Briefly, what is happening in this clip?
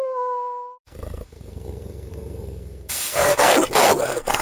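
A wolf howl.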